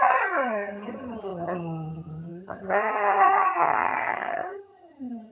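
Two Siberian huskies howling together in long, wavering howls at different pitches that glide up and down. A louder howl starts about two and a half seconds in and dies away near the end.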